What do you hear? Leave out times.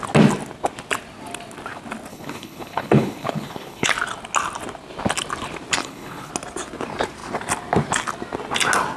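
A person chewing and biting fried food close to a clip-on microphone, with irregular crunches and the scattered clicks of a fork on a plate.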